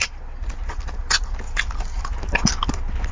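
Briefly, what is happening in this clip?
Close-miked chewing of crispy deep-fried pork knuckle.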